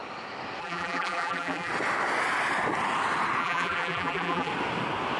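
A car driving, its rushing engine and road noise swelling to a peak about three seconds in and then easing slightly.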